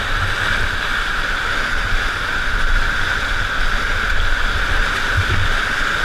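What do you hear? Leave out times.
Rushing whitewater heard close up from the deck of a kayak, with low rumbling surges on the microphone and a couple of sharp clicks.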